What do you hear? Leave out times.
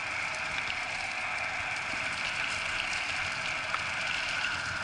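Steady rolling noise of a dog-training cart's wheels running over a gravel road behind a four-dog husky team.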